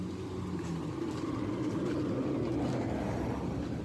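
A vehicle passing by: its rumbling noise swells to a peak about two to three seconds in, then fades away.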